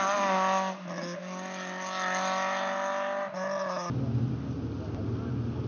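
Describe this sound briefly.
Rally cars driving flat out on a stage.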